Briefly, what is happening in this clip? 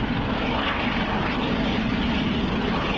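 Peppercorn A1 Pacific steam locomotive 60163 Tornado, a three-cylinder engine, working hard as it approaches with a heavy train.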